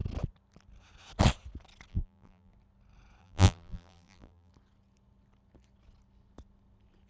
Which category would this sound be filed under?
Sound effects > Animals